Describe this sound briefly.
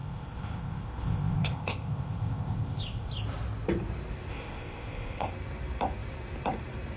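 Metal cutlery clinking and scraping against china plates and tea glasses as cake is cut and eaten.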